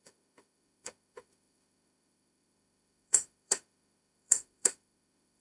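Relay on a 5 V relay module clicking on and off as its IN pin is touched and released with a jumper wire: five pairs of sharp clicks, the first two pairs faint and the last three loud, over a faint steady hum.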